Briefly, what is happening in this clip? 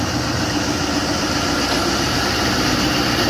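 Diesel-electric locomotive engine of a ZCU-20 (GE U20C) running under power as the train pulls out of the station.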